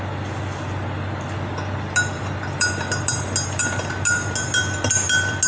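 A metal spoon stirring a drink in a tall glass mug, clinking against the glass in rapid ringing strikes, about three or four a second. The clinking starts about two seconds in, over a low steady hum.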